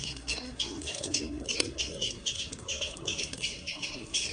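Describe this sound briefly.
Birds calling.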